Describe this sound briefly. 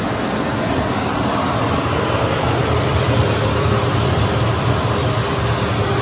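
Steady jet aircraft noise with a constant high whine over a low rumble.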